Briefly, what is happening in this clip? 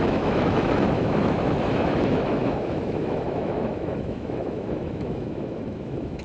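Wind rushing over the camera microphone of a moving road bike.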